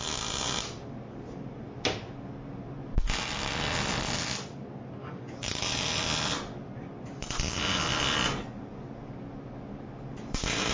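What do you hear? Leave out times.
Arc welder laying a series of tack welds.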